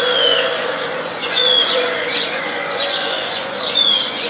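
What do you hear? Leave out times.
Many birds chirping and twittering in a dense chorus.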